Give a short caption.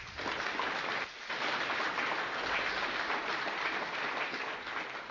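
Audience applauding.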